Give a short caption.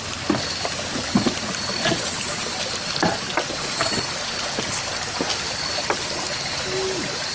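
Shallow creek water running over flat rock ledges, a steady rush.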